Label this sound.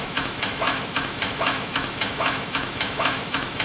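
oven timer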